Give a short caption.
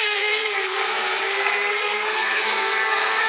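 A pack of autocross buggies racing on a dirt track, several engines revving at once, their pitches rising and falling as they accelerate and shift.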